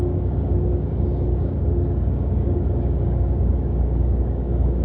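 Mercedes-Benz O405NÜ bus running, a steady low engine rumble with a faint steady whine above it.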